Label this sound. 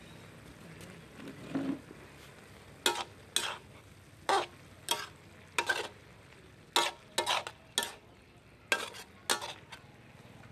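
wok stir-frying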